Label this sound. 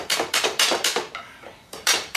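mallet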